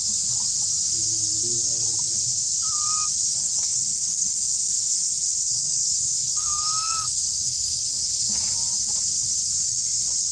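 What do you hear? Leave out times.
Steady high-pitched drone of insects.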